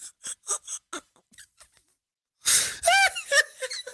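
A man laughing hard: a quick run of short breathy bursts, then, after a pause, a sharp gasping breath in and a high-pitched laugh that rises and falls.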